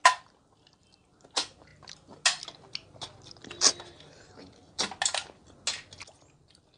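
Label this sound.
snail eating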